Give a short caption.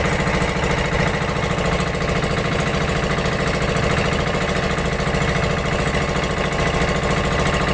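Outrigger fishing boat's engine running steadily at a constant speed.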